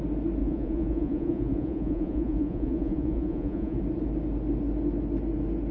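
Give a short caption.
Steady in-flight cabin noise of a jet airliner: the constant low rumble of the engines and airflow, unchanging throughout.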